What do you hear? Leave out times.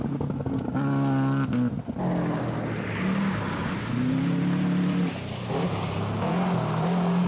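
Rally cars with turbocharged four-cylinder engines driven flat out on a gravel stage, one after another. Each engine climbs in pitch and drops again through quick gear changes, over the noise of tyres on loose gravel.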